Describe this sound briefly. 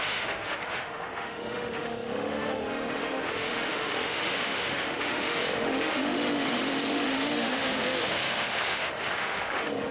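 Enduro motorcycle engine being ridden on a rough dirt trail, its revs rising and falling again and again with throttle changes, over a steady rush of trail and wind noise.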